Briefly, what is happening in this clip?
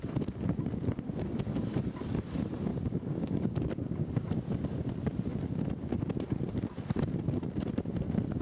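Wind buffeting the microphone aboard a sailboat under sail, with sea water rushing along the hull.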